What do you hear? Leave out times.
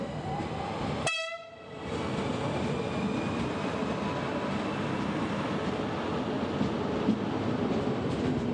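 DB class 112 electric locomotive and its n-Wagen (Silberling) coaches running past at low speed: a faint electric whine that rises a little in pitch.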